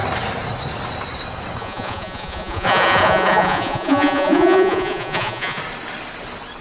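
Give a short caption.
Several sharp knocks over a steady background noise.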